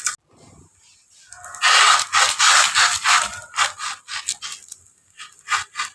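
Fingers pressing and patting oily laccha paratha dough flat on an iron tava, making a run of soft, irregular squishing pats through the middle, with a faint fading sizzle at the start.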